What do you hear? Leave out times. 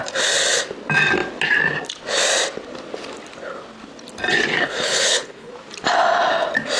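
Close-miked eating sounds: chewing and crunching lettuce-leaf wraps, in short irregular bursts, mixed with the rustle of lettuce leaves being handled and a spoon scooping thick sauce from a ceramic bowl.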